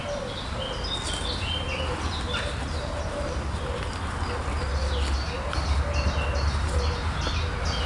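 Wild birds singing, a stream of short high chirps and phrases throughout, with a lower repeated call and a steady low rumble underneath.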